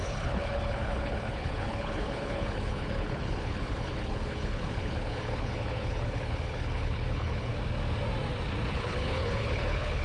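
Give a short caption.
Kubota M7-173 tractor's 6.1-litre four-cylinder diesel engine running steadily as the tractor passes close by.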